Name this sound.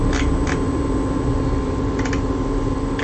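computer keyboard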